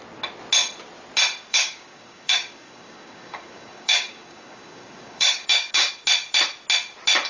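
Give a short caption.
A toddler's plastic spoon tapping on a plate, each tap clicking with a short ringing tone. A few scattered taps come first.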